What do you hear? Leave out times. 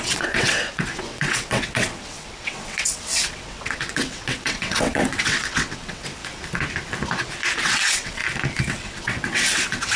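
Paint being applied to a canvas: faint, irregular scratchy strokes and light taps.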